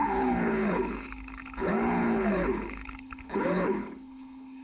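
Small electric drive motor of an RC model fireboat whining in short throttle bursts, about three times, its pitch sweeping up and back down each time, over a steady hum.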